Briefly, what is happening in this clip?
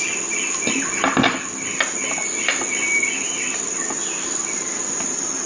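A steady high-pitched chorus of insects, crickets by the sound, with scattered sharp clicks and taps.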